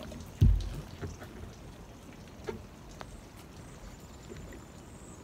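Handling a plucked, gutted chicken carcass on a plastic cutting board: a soft dull thump about half a second in, then faint scattered small clicks and ticks as the bird is turned over and checked for leftover feathers.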